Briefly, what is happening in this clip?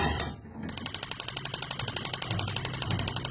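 A stove being switched on.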